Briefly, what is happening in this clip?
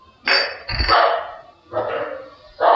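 A steel spoon scraping through thick moong dal halwa in a kadhai while stirring in cream.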